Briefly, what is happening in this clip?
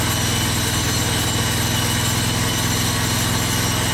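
An engine running steadily at idle, its drone unchanging throughout.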